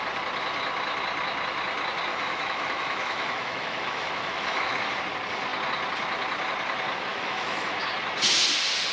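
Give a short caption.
Grain truck's engine running steadily.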